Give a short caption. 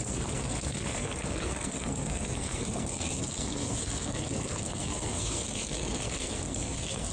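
Watering can pouring a steady stream of water onto sweetcorn plants and the soil, a continuous splashing hiss.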